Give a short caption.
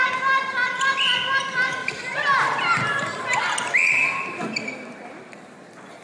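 Netball play on an indoor wooden court: players' short shouted calls and a ball bouncing and striking hands, echoing in a large hall.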